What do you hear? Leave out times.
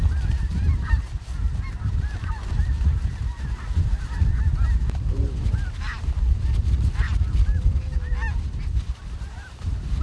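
A chorus of snow goose calls: many short, high honks overlapping without a break, over a steady low rumble of wind on the microphone.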